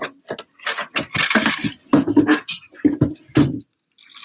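Stiff white paper being handled, rustling and crinkling in short irregular bursts, with a brief pause near the end.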